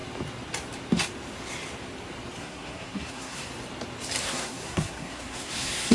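Plastic fork dabbing and dragging paint across a canvas: faint, irregular taps with a couple of short scratchy strokes.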